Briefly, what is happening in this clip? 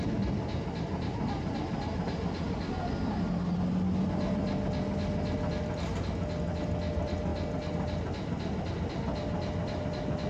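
Hankai Tramway streetcar pulling in and standing at a street stop: a steady rumble of tram and street.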